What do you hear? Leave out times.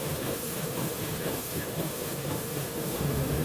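Steady roar of a high-heat gas wok burner, with vegetables sizzling and hissing as they are tossed and stir-fried in a wok, and a ladle scraping against the pan.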